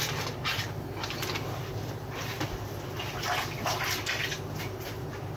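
Brief rustles and crinkles of a plastic bacon package being handled, a few near the start and a cluster about three and a half seconds in, over a steady low hum.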